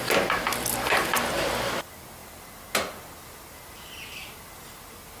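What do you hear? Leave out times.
Metal clinking and clattering of pliers handling the oily roller chain and sprockets in a wing harrow's chain case, in irregular clusters of sharp taps and rattles.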